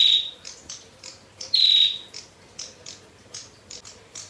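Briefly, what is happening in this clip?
Female prenjak tamu (prinia) calling in its long rapid 'ngetir' trill.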